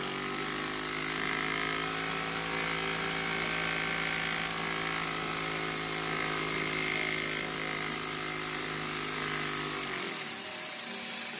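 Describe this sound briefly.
Vacuum cleaner running, its hose drawing air through a Lego vacuum engine.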